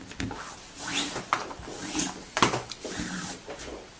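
Nylon paracord being drawn through the crossings of a Turk's head on a pegged jig board: short swishes of cord rubbing on cord, with a few sharp light clicks and taps against the board.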